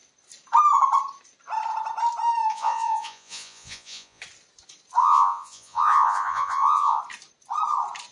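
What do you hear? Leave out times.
Zebra dove (perkutut) singing: a short opening phrase of coos.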